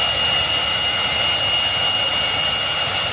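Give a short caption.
Erickson Air-Crane (Sikorsky S-64) helicopter's turboshaft engines running on the ground with a steady whine.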